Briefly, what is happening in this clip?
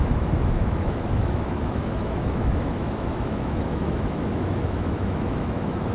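Thunderstorm outflow wind buffeting the microphone.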